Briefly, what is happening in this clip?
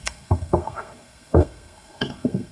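Small, sharp clicks and taps of Glock 43 slide parts being handled and fitted back into the slide during reassembly, scattered and irregular.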